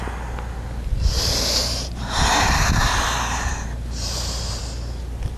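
A woman's breathing during a slow stretch: a short breath about a second in, then a longer, louder breath with a soft low thump in it around the middle, and a fainter breath after.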